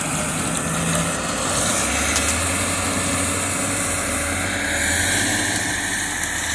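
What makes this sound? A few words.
diesel engine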